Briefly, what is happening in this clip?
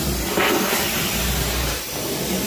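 Carpet-cleaning hot-water extraction wand hissing steadily as its vacuum sucks spray water back out of the carpet.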